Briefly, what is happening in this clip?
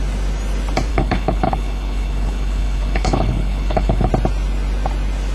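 Sneakers being handled: scattered light taps and clicks, some single and some in short quick clusters, over a steady low hum.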